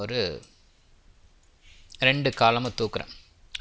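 A man's voice speaking in two short stretches, with a few sharp computer clicks near the end.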